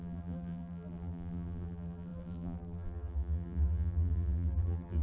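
Engine of a small lagoon tour boat running steadily at low speed; about three seconds in, its note drops and a deeper hum grows stronger.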